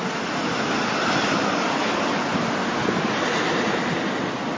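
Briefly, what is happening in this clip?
Steady city street noise from passing traffic: an even rumble and hiss.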